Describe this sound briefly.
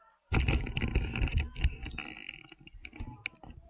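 Handling noise on a live commentary microphone.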